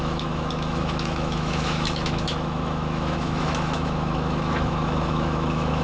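A motor running steadily, a constant engine-like drone with a low hum, with a few light clicks and knocks from dive gear being handled.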